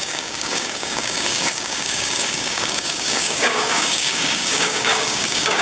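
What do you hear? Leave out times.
Hamburger patties sizzling on a grill grate over open flames: a steady hiss with many small crackles as fat drips into the fire and flares up.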